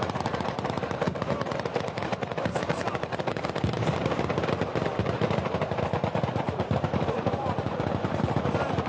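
Ground-level fireworks going off in a rapid, unbroken run of sharp bangs and crackles.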